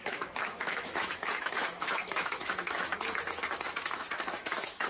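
A small group of people clapping hands, many quick irregular claps overlapping.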